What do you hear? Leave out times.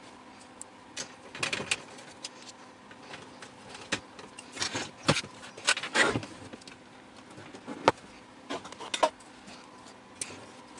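Irregular clicks, knocks and metallic clinks of sheet-metal chassis panels and circuit boards being handled and fitted together as a hi-fi unit is reassembled.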